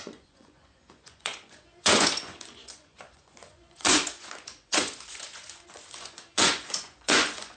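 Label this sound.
laptop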